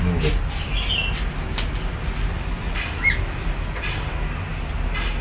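A few short, scattered bird chirps, with sharp clicks between them.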